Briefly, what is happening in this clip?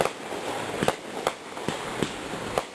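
Fireworks going off in quick succession.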